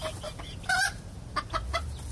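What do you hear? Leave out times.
Flock of domestic hens clucking, a quick run of short calls with a few louder, longer calls now and then.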